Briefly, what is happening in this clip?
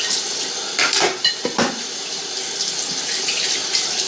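Dishes and cutlery clinking and knocking in a kitchen sink as they are rinsed under a running tap.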